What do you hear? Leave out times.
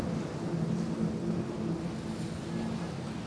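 A speedboat's bank of outboard motors drones at high speed over a wash of water and spray.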